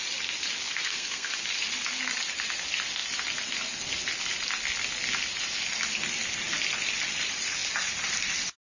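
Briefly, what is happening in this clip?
Heavy tropical rain falling steadily, a dense hiss with the patter of many drops.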